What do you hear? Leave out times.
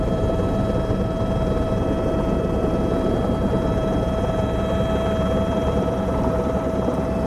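Helicopter engine and rotor running steadily, heard from inside the cabin in flight: a constant high whine over a dense low rumble.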